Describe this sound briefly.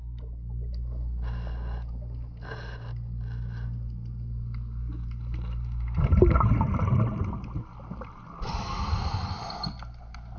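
Diver breathing through a scuba regulator underwater.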